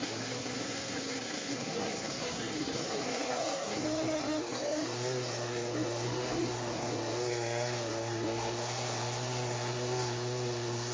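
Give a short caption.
Lifted mud-bogging pickup on oversized mud tires, its engine running hard at high revs as it churns through a mud pit.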